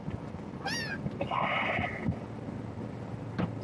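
A four-week-old kitten's single short, high mew about a second in, faint, followed by a brief scratchy rustle and a couple of soft taps.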